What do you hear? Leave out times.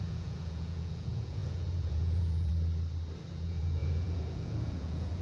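Steady low rumble of a cable-car gondola cabin and the station machinery as the cabin runs slowly through a station.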